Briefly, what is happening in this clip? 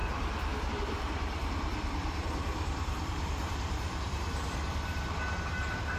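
Freight train passing close by: the steady rumble of diesel locomotives and wheels running on the rails, loud and unbroken.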